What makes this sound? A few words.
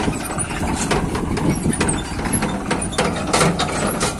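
tractor trolley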